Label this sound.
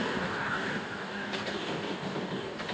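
miniature train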